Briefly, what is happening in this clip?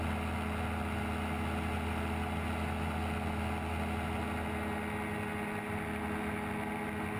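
Gyrocopter engine running steadily in flight, an even drone that stays level throughout.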